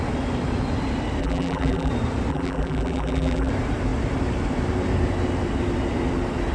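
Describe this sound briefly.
Double-stack intermodal freight cars rolling past at a distance: a steady rumble of steel wheels on rail, with faint higher tones above it.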